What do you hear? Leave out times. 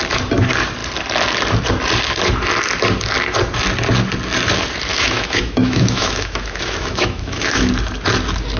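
Hands kneading and squishing glossy slime packed with plastic beads, foam cubes, sequins and glitter in a glass bowl: a constant, irregular run of sticky crackles, pops and small clicks.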